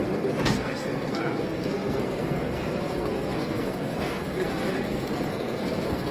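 Live steam garden-scale model locomotive running along the track with its coaches, amid the steady chatter of an exhibition hall crowd.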